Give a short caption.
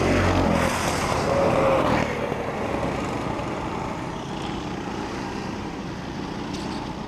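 Go-kart engines running on the track.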